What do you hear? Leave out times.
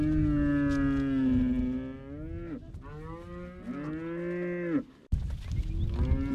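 Cattle mooing: long drawn-out calls one after another.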